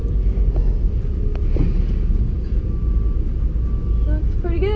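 Steady low rumble on a body-worn camera microphone, with a few light clicks as a gloved hand works at a sailboat's companionway hatch. A short wavering voice sound comes near the end.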